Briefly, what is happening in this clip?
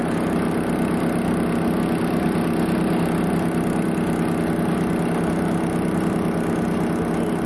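Twin outboard motors idling steadily at an even level.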